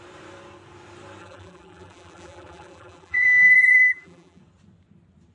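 A single loud, steady high whistle, just under a second long, over a faint steady hum that fades out soon after.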